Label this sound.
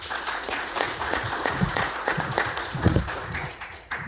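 audience applause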